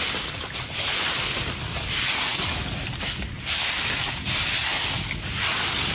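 A long-handled broom sweeping leaves and dirt across bare ground: repeated swishing strokes, about one a second.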